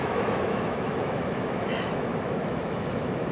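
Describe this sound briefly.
Steady surf of Pacific Ocean waves with birds calling over it.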